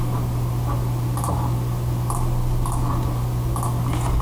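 A few scattered clicks of a computer mouse and keyboard, with a quick cluster of clicks near the end, over a steady low electrical hum.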